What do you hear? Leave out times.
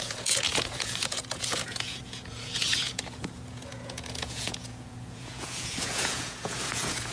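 Rustling, crinkling and light knocks as clothing and small items are handled close to the microphone.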